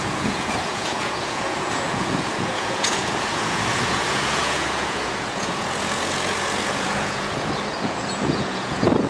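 Steady background noise of distant city traffic, with a louder rumble of wind on the microphone near the end.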